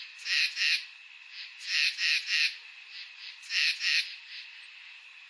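A night chorus by a pond: a frog calling in short runs of two or three quick, high notes every second or two, over a steady high insect trill.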